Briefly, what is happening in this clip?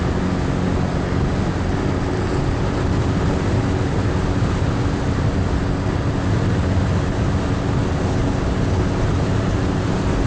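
Honda Pop 110i's small single-cylinder engine running under way, with wind and road noise on the bike-mounted microphone.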